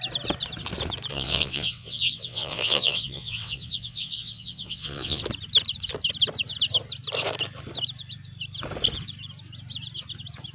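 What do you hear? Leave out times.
A flock of young kampung chickens peeping constantly in quick, high cheeps. Wings flap and rustle again and again as the chicks hop about and climb onto a person's lap.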